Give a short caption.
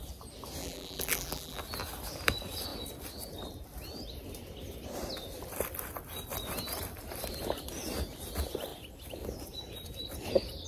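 Hand trowel digging and scraping in woodland soil and leaf litter, with small crackles and rustles throughout and small birds chirping faintly.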